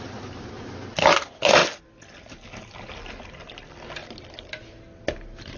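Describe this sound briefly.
Milk tea being poured from a plastic pitcher into plastic cups of ice, in short pours.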